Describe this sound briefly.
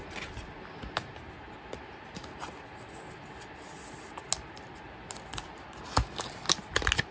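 Clear plastic card sleeves crinkling and rustling as photocards are slid into them by hand, with scattered light clicks and taps.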